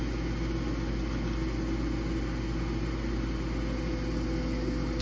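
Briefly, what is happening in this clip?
Electric potter's wheel running with a steady hum while a wet clay bowl spins under the potter's hands.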